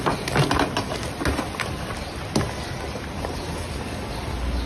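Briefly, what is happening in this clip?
Sliced vegetables tipped from a metal tray into a pot of boiling broth.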